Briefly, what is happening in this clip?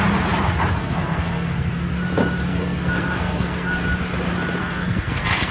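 Hitachi hydraulic excavator's diesel engine running steadily under load while it tears down a building, with crashes and clatter of falling debris.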